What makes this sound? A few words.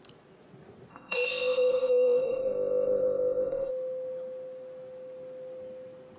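coin in bucket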